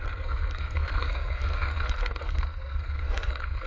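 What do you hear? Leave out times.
A multi-dog racing cart rolling fast over a rough grass course, heard from a camera mounted on the cart: a steady, heavy low rumble of wind and vibration on the microphone, with scattered light clicks and rattles.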